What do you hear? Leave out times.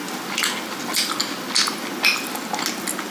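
Close-up chewing and wet mouth sounds of a person eating rice and grilled chicken by hand, with sharp clicks and smacks at irregular intervals.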